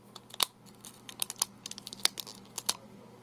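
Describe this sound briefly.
Fingernails clicking and scratching on a plastic Make Up For Ever loose powder jar as they pick at and peel the protective film off the sifter: a string of sharp irregular clicks and crinkles.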